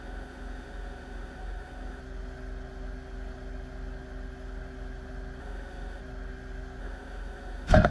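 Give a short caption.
Pushback tug's engine idling with a steady low, pulsing hum, while the airliner waits hooked to the tow.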